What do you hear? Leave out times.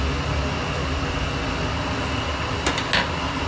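Cleaver knocking now and then on a plastic cutting board as cooked lamb kokoreç is chopped into small pieces.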